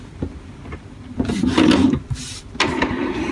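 Epson XP-442 inkjet printer starting its print-head cleaning cycle: after a short quiet, its mechanism starts up about one and a half seconds in, then runs steadily. The cleaning is run to clear partly blocked nozzles that left missing dots in the magenta and yellow on the nozzle check.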